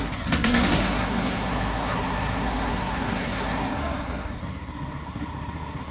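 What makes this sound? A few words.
lawn mower engine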